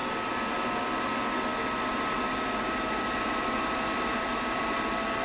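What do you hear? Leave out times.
Emco Compact 5 PC CNC lathe running a part program at a low feed rate: a steady motor whine and hum from the spindle and the NEMA 23 stepper axis drives as the carriage feeds slowly.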